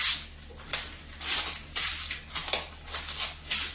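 A CPM 125V steel knife blade slicing through rope in a cut-count test: short rasping cuts, about two a second, each a brief hiss.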